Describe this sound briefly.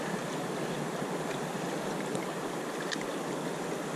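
Steady rush of the Snake River's flowing water.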